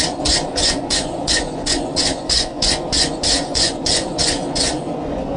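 Wire brush scrubbed back and forth over a hot forge-welded steel bar on the anvil, about three strokes a second, stopping about four and a half seconds in: brushing scale and flux off the fresh weld to inspect it.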